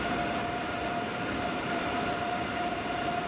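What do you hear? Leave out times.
An ICE 3M high-speed train rolling slowly past a station platform, with rail noise and a steady high-pitched whine held throughout.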